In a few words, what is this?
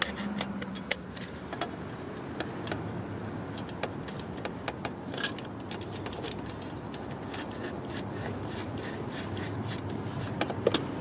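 hand tools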